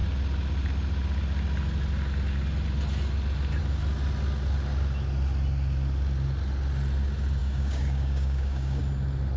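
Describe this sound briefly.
A semi truck's diesel engine running steadily at low revs, a constant low drone, as the rig is maneuvered slowly.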